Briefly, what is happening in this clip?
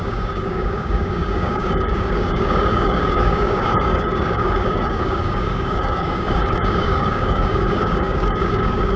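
KTM RC 200's single-cylinder engine running steadily as the bike rides along at speed, under a heavy rush of wind noise. It gets slightly louder as the bike speeds up from about 46 to 59 km/h.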